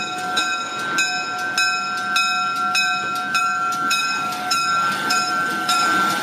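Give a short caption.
East Erie Commercial's GE center-cab diesel switcher locomotive approaching and passing close by, its engine growing louder.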